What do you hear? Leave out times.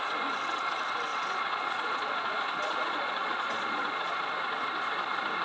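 Sound-fitted model Class 37 diesel locomotive, its English Electric engine sound played through a small onboard speaker, running steadily.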